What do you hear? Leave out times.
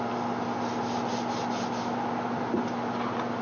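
Rotary cutter strokes cutting through quilt batting and backing along a trimming ruler on a cutting mat.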